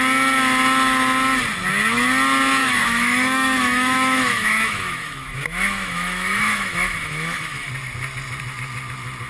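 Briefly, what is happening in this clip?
Polaris snowmobile engine running at steady high revs while climbing through deep snow.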